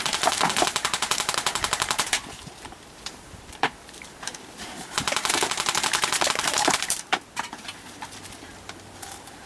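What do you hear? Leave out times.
Airsoft rifle firing on full auto.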